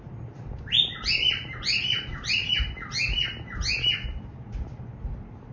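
Rosy-faced lovebird chirping: a quick run of about ten sharp chirps, about three a second, starting about a second in and stopping after some three seconds.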